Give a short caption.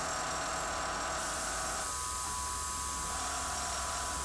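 Milling machine running with a face mill on the spindle: a steady motor hum with a high whine held at a constant pitch, no breaks or changes in speed.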